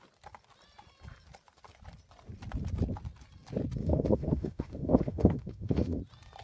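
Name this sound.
horse hooves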